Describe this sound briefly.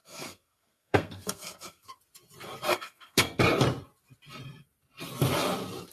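Mallet blows knocking pine beehive-box panels together at their finger joints, in bursts of quick knocks with pauses between.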